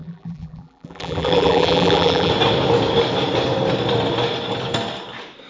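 Casters of a rolling shop seat rattling steadily across a concrete floor, starting about a second in and fading out near the end.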